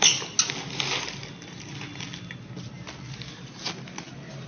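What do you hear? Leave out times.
Plastic wrap crinkling and scraping with scattered clicks as a box cutter opens the packaging.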